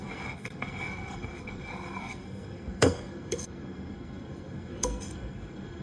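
A metal offset spatula spreading and scraping whipped cream over a crepe cake. A sharp metallic clink about three seconds in is the loudest sound, with lighter clicks just after it and about five seconds in.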